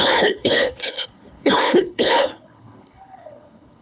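A man coughing hard: two double coughs about a second apart.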